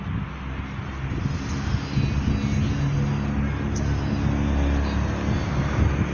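A motor vehicle running close by on the street, its low rumble growing louder over the first two seconds and then holding steady.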